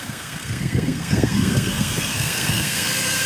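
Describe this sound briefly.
Mercedes-Benz Citaro's OM 906 hLA six-cylinder turbodiesel idling at a stop, an uneven low rumble.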